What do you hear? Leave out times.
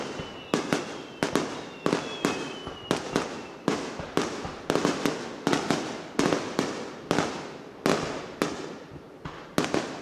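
Rapid barrage of aerial firework shells bursting overhead.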